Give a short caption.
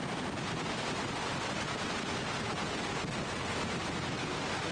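Steady wind buffeting the microphone on the open deck of a moving river boat, mixed with the rush of water.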